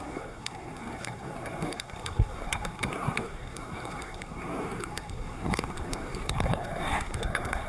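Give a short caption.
Muffled water sloshing and gurgling around an underwater camera, with many irregular knocks and scattered sharp clicks.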